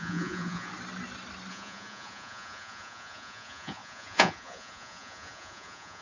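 Steady hum of an idling vehicle, with a muffled man's voice about half a second in and two knocks about half a second apart near the middle, the second loud and sharp.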